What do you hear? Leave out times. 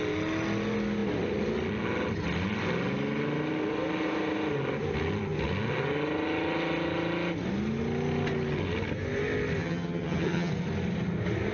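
Demolition derby car engines revving up and dropping back over and over, several engines at once, heard from inside a stripped derby car's cabin, with a few short knocks.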